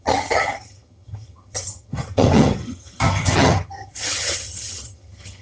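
Knocks, bumps and rustling from someone handling things on a kitchen counter, with the loudest bumps about two to three and a half seconds in and a second of rustling just after.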